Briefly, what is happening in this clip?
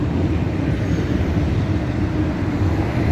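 CSX intermodal freight train's container cars rolling past steadily, the wheels running on the rails.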